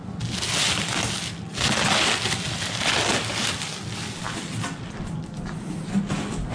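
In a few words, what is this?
plastic sheeting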